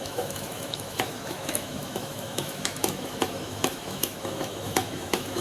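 A metal spoon stirring thick chocolate cake batter in a ceramic cup, with repeated light clinks of the spoon against the cup, irregular, about two or three a second, over a faint wet stirring sound.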